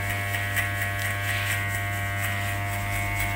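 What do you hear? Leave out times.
Electric hair clipper running steadily with a humming buzz as it cuts short hair in a fade, with faint irregular ticks over the hum.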